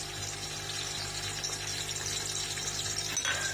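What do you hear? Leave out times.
Sliced onions going into hot oil in a large aluminium pot with a faint sizzle over a steady low hum.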